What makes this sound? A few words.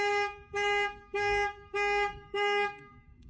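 car alarm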